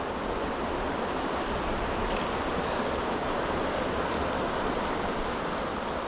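Mountain stream water running, a steady even rush with no breaks.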